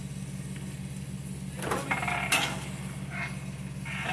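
An engine idles steadily with an even low pulse. About two seconds in comes a short run of metal clanks and rattles with one sharp clank, from the engine block being worked loose and lifted on the engine hoist.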